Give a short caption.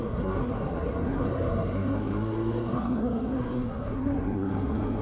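Suzuki V-Strom 250 motorcycle engine heard from the rider's seat.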